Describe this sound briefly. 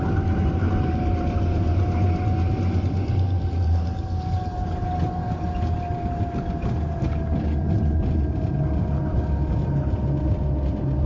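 Toboggan sled running fast down a stainless steel trough: a steady low rumble, with a thin whine that wavers and slowly sinks in pitch.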